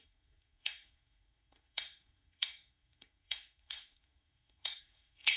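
Ruger Single Six revolver's cylinder clicking as it is turned by hand with the loading gate open, chamber by chamber, to check that the gun is unloaded. About seven sharp clicks at uneven spacing, the one near the end the loudest.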